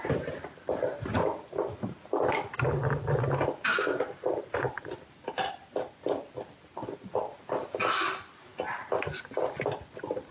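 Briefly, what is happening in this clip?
Handling noise as a phone camera is picked up and moved around: irregular rustles and knocks, with a few short breathy bursts.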